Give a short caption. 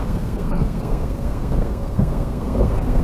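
Low, steady rumble of a Toyota 4Runner rolling slowly down a rough dirt trail, heard from inside the cab, with a few faint knocks as it crosses the uneven ground.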